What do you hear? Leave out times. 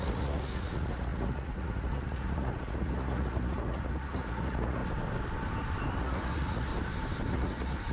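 Wind buffeting the microphone of a camera mounted on a road bike racing at 20–30 mph, with tyre and road noise, a steady loud rush. A thin steady high tone runs through it.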